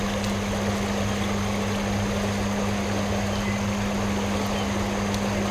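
Steady rushing of a shallow creek flowing over a stony riffle, with a constant low electrical hum underneath.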